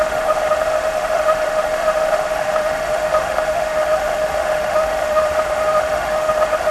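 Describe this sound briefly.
Lathe converted to CNC running a turning cut: a steady whine from the machine's drive, with the cutting tool working a spinning workpiece into curly chips.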